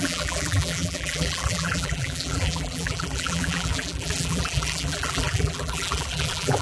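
Dirty water being poured slowly from a plastic bucket of aquarium gravel into a stainless steel sink, a steady pouring splash. The water is decanted to carry off the floating algae while the gravel stays in the bucket.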